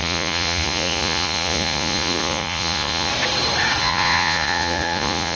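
Rooster crowing once, a single drawn-out call a little over a second long that falls slightly at the end, about three and a half seconds in, over a low steady street hum.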